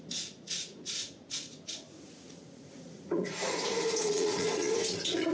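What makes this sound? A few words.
straight razor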